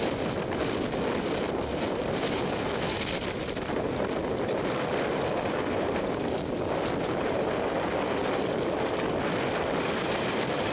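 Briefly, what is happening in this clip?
Wind rushing over the camera microphone, mixed with the rolling and rattling of a mountain bike descending a rough dirt singletrack, as a steady noise.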